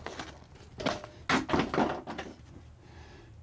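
Small objects knocked over and clattering into a box: a sharp knock about half a second in, then a brief rattle.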